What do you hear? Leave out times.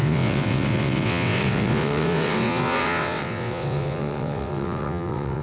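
Drag race cars at full throttle down the strip, the engine pitch climbing and dropping back several times as gears are shifted.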